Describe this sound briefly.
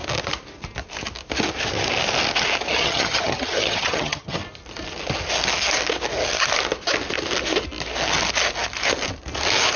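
Latex modelling balloons rubbing and squeaking under the fingers as the petals of a balloon flower are squeezed and kneaded.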